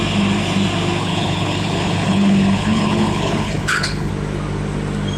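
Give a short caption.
Steady low electric hum of an aquarium air pump running.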